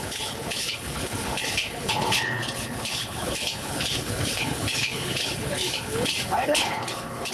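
Metal spatula scraping and knocking against a wok in quick, irregular strokes as fried rice is tossed, over a steady sizzle of the rice frying on high heat.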